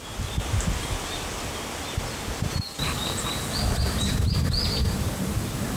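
Outdoor ambience with a steady hiss, in which a songbird gives a run of short, high chirps, most of them in the second half. Irregular low rumbles come and go underneath, strongest near the end.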